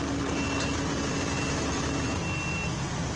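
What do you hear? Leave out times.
Heavy diesel trucks running steadily as they pass at close range.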